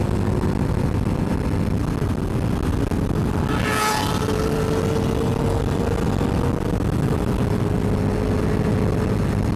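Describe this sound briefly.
Suzuki SV650 V-twin engine running at steady highway speed, heavily overlaid by wind rushing over the bike-mounted camera.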